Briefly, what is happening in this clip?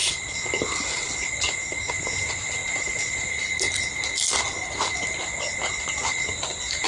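Crunching and chewing of mouthfuls of dahi puchka, crisp hollow puri shells filled with curd.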